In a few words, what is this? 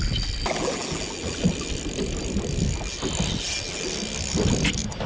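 wind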